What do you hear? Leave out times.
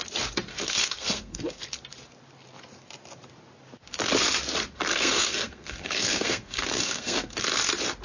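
Hands poking and pressing slime.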